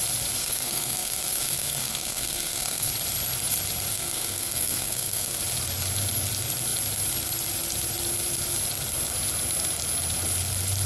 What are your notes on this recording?
sound of roasted beetroots taken out of the oven